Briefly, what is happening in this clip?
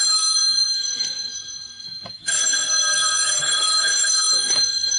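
Landline telephone bell ringing.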